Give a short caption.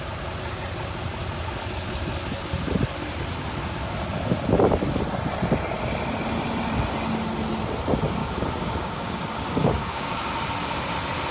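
A convoy of bucket trucks on heavy truck chassis running and pulling out one after another, the engine noise growing steadily louder as they draw near.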